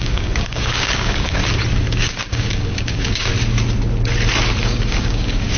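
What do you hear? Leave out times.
Footsteps pushing through dry undergrowth: leaf litter and twigs crunching and rustling in irregular crackles.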